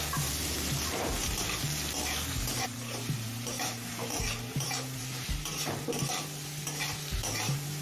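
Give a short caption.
Freshly added sliced onion sizzling in hot mustard oil in a metal kadai, with a metal spatula scraping and clinking against the pan again and again as it is stirred.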